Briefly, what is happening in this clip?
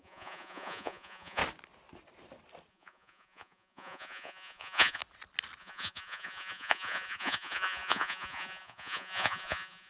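A mailed package being opened by hand: packaging tearing and crinkling, with irregular sharp clicks and rustles.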